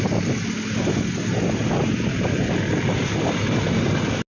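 Road traffic running past on a bridge, a steady loud rush with wind on the microphone; it cuts off suddenly near the end.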